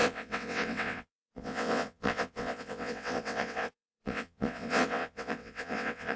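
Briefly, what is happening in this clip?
Drawing strokes scratching and rubbing on sketchbook paper, in short bursts cut apart by brief silences.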